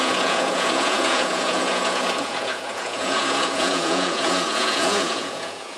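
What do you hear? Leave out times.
Small model-aircraft engine (an OS of about 15 cc) on a 2 m biplane, running at low throttle as the plane rolls across grass.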